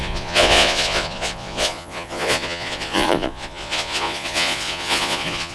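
Plastic inner bag of a boxed cake mix crinkling as it is handled and opened, in irregular rustling bursts.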